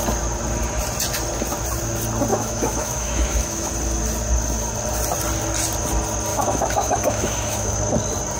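Backyard chickens clucking, with a quick run of about seven clucks a little past six seconds in.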